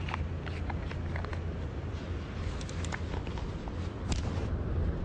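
Steady low rumble of wind on the microphone, with scattered light clicks and taps from handling a fishing rod and spinning reel.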